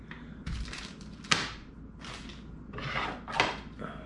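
Handling noise from a paper sheet and a small plastic bag of parts: a few short rustles and light knocks, the sharpest about a second in and another near the end.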